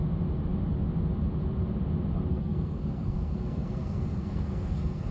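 Steady low rumble of an Airbus A319's jet engines and airframe heard from inside the passenger cabin, with a steady tone running through it.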